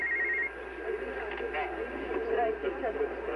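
A BBC shortwave news broadcast received in lower sideband on a MiniSDR software-defined radio and heard through its speaker: a narrow, band-limited voice with a steady faint whistle under it. A brief warbling trill sounds near the start.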